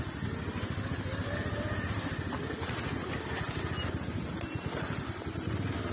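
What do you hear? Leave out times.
Motorcycle engine running with a dense, rapid low throb, its note rising and falling a little.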